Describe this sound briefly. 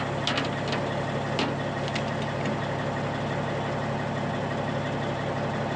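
Kenworth semi truck's diesel engine idling steadily, heard from the deck behind the cab.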